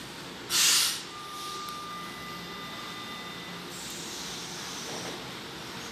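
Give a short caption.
A São Paulo Metro Line 1 train stands at the platform, its equipment humming steadily.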